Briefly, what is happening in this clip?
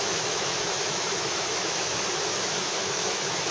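Whitewater of Wild Sheep Rapid on the Snake River rushing loudly and steadily, close at hand.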